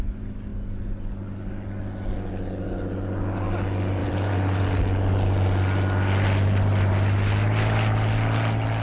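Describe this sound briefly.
Classic unlimited hydroplane's engine running with a steady low drone.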